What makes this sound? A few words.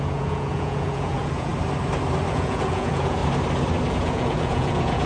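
engine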